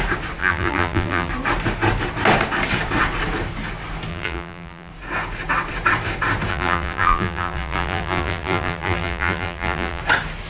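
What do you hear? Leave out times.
Cardboard carton of a new air cooler being cut and torn open: long runs of rapid rasping and scraping rips through the cardboard, with a few sharp knocks and thumps as the box walls are pulled away.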